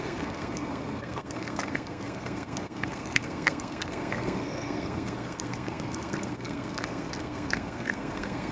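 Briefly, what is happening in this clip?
Mother dog licking and cleaning her newborn puppy: faint, irregular wet licking clicks.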